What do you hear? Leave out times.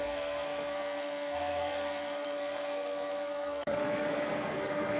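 Komunaras 67K25V universal milling machine running: a steady motor and gearbox hum with a whine that changes pitch several times. Each change comes with a sharp click.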